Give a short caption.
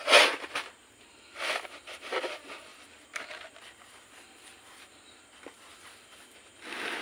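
Fingers pressing and smoothing loose potting mix in a plastic pot: a series of short scratchy rustles.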